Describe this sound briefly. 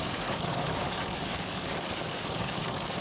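Heavy rain pelting a car's windshield and roof, a steady dense hiss heard from inside the cabin.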